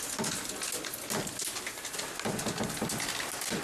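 Irregular crackling and clicking of a plastic pouch of cat treats being handled, several sharp crinkles a second.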